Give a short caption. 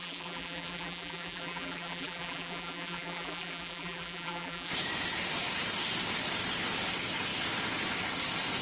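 Steady background hiss, with a few faint ticks.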